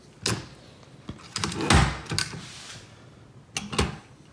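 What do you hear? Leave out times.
Late-1930s Remington Rand manual typewriter clacking: single sharp mechanical strikes at an uneven pace, about fifteen in all.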